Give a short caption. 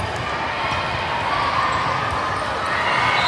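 Indoor volleyball rally: the ball being struck and bouncing on the court, with spectators' voices throughout.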